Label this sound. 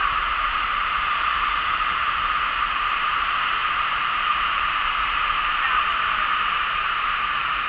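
river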